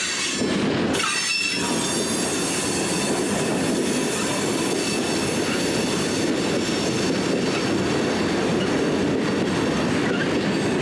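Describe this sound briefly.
Freight train cars rolling through a grade crossing: a steady rumble and clatter of steel wheels on the rails, with high, thin wheel squeal coming and going.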